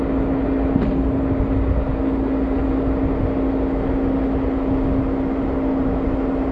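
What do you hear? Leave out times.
Jeep Wrangler driving along a dirt trail.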